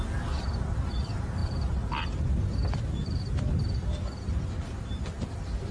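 Open grassland ambience: birds calling, with short high triple chirps repeating about twice a second and a stronger sweeping call about one and a half seconds in, over a low rumble. A single sharp click comes about two and a half seconds in.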